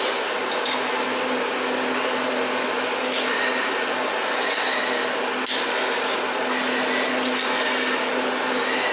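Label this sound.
differential carrier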